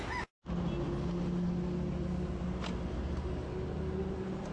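A motor vehicle's engine running steadily, a low hum over a rumble, fading slightly near the end. A single faint click comes about three seconds in.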